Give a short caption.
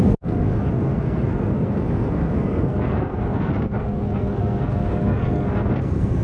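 Outboard motor running steadily, pushing an inflatable boat across the water.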